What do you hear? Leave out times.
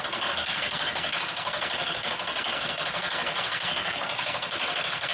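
Homemade electric-motor-driven magnet machine, its rotor assembly spinning inside an aluminium frame with a fast, even mechanical clatter.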